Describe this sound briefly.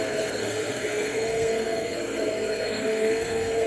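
Eureka Airspeed bagless upright vacuum cleaner running on carpet: a steady motor whine with a slightly wavering pitch over a broad airflow rush.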